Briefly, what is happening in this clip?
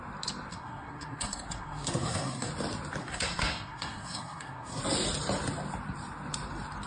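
A thin knife blade scoring lines into bar soap.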